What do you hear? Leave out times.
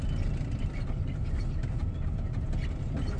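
Heavy concrete truck's diesel engine running steadily as it drives over a dirt road, heard from inside the cab as a constant low rumble.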